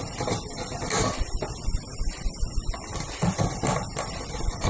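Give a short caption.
Scattered small clicks and taps of rubber loom bands being stretched and snapped onto the plastic pegs of a Rainbow Loom, over a steady hum and hiss.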